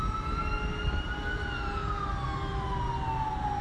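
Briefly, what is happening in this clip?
Emergency vehicle siren in a slow wail.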